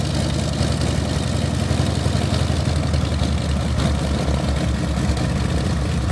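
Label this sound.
aircraft engine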